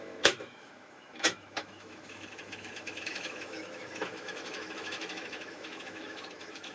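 Agaphone wire recorder: two sharp clicks about a second apart, then a smaller one, after which the machine runs with a fast, even mechanical chatter.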